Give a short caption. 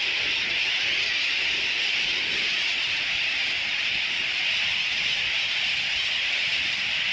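Dense, steady din of a large seabird colony, with thousands of birds calling at once.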